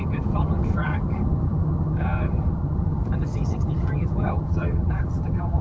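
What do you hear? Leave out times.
Cabin noise of a Mk7 Volkswagen Golf R with its 2.0-litre turbocharged four-cylinder, driving at a steady pace: a constant low engine and road rumble with no sharp revving.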